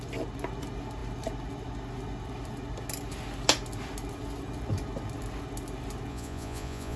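Chicken stock granules shaken from a jar into water and cooking sake in a frying pan, then small scattered ticks and patters as the liquid heats. A sharp click about halfway through, and a duller knock about a second later.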